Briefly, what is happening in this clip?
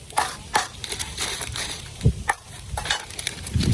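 Plastic instant-noodle packet crinkling as it is handled and cut open with a knife against a wooden chopping board.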